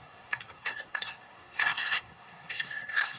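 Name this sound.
paper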